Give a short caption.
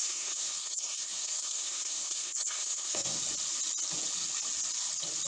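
Pickerel fillets deep-frying in a pot of hot oil: a steady, bright sizzling hiss.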